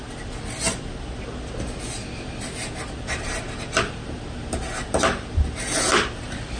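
Graphite pencil sketching on drawing paper: faint scratching with a few short, sharper strokes, the loudest about five and six seconds in.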